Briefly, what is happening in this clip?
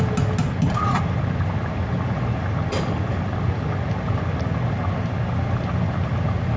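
Tomato-based pork stew simmering in a stainless steel pot over a steady low hum, with a few sharp clinks of a bowl and a metal slotted spoon against the pot as peppers are tipped in and stirred.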